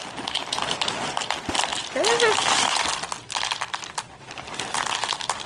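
Post Honeycomb cereal pouring from its box into a bowl: a rapid, uneven patter of light pieces clicking and rattling against the bowl and one another, with a brief voiced sound near the middle.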